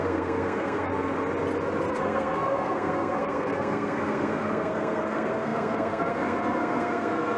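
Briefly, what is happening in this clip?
Case 1150M crawler dozer running under load while pushing soil.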